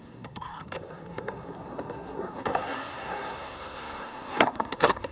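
Skateboard wheels rolling on asphalt with scattered light clicks, then several sharp, loud clacks of the board near the end as the skater ollies over a milk crate and lands.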